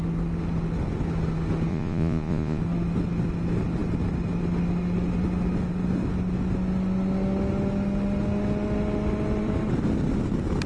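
BMW S1000 XR's inline-four engine running under way, its note climbing slowly and evenly in pitch over about ten seconds as the bike pulls along, heard over a heavy low rush of wind and road noise at a helmet-mounted microphone.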